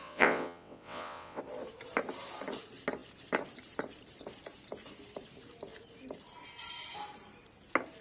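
Stone pestle knocking and rolling on a flat grinding stone (shil-nora), crushing and grinding pieces into paste: irregular sharp stone-on-stone knocks with scraping between them, the loudest about half a second in.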